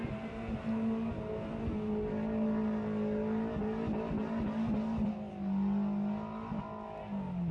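Off-road 4x4's engine held at high, steady revs as it ploughs through deep mud and water, with sloshing and knocks throughout. Near the end the revs fall away steadily.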